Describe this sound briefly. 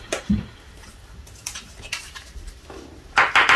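Light crinkling and small taps as a foil trading-card booster pack wrapper and the cards inside are handled.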